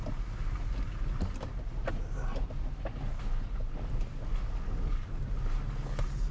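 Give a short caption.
Toyota Tacoma pickup rolling slowly over a rough, wet dirt and gravel road, heard from inside the cab: a steady low rumble of engine and tyres, with a few sharp knocks from stones and the truck jolting over the ruts.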